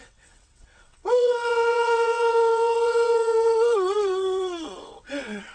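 A man singing along, holding one long high note for almost three seconds, then letting it waver and slide down before it breaks off, with a few short sung sounds just after.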